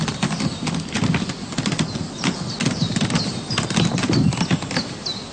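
Irregular knocks and clatter of wooden beehive supers being handled as they are strapped together and loaded onto a trailer. Small birds chirp repeatedly in the second half.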